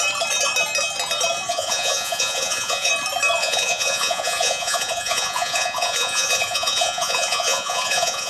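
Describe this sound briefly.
Many cowbells on grazing cattle clanking continuously and irregularly, a dense overlapping jangle of metallic tones.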